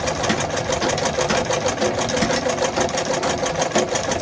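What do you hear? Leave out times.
Black domestic sewing machine running steadily, its needle clattering rapidly and evenly as it stitches a hem through cloth.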